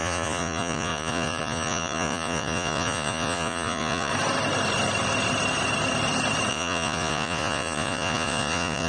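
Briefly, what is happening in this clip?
Diesel tractor engines running under load as front-end loaders dig into and lift soil.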